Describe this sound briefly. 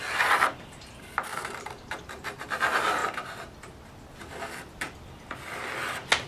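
Pencil scratching along plywood in three passes as lines are traced around the rack and a template.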